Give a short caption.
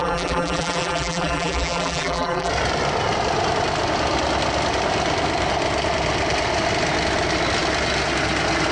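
Diesel tractor engines chugging steadily as tractors drive past one after another, among them an old Pionier tractor.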